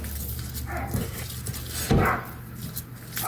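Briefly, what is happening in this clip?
A dog whining and giving short yips several times in the background.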